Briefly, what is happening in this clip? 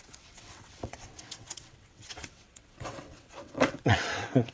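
A stack of football trading cards handled by hand: soft scattered clicks and rustling as the cards are picked up, squared and fanned.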